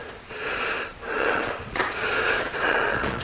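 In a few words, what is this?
breathing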